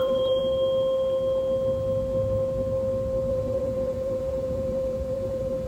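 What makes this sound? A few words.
tuning fork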